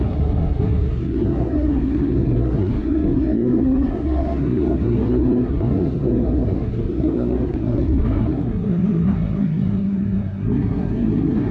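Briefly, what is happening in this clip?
Honda CRF150R dirt bike's single-cylinder four-stroke engine running as it is ridden, its pitch rising and falling with throttle and gear changes.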